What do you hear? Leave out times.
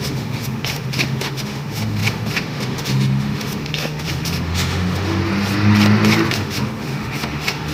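A deck of small paper word cards being shuffled by hand.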